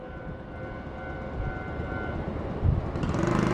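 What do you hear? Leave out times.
A Hankyu electric train passes through a level crossing. Its motor whine rises steadily in pitch over most of the passage, and its wheels click over the rail joints.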